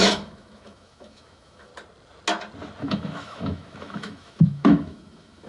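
Cordless drill-driver runs in one short burst, backing out a screw on a furnace's pressure switch. Then handling clatter as parts are moved, with two sharp knocks, the loudest sounds, about a second before the end.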